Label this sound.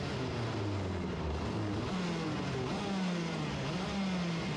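kart engine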